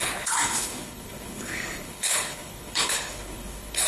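Several sharp metal clicks and clinks of tools and parts being handled at the crankshaft seal housing of a Quincy 325 compressor pump during teardown, the loudest about half a second in, with a short scraping rustle near the end.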